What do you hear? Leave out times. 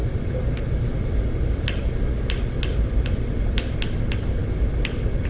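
Chalk tapping on a blackboard while writing.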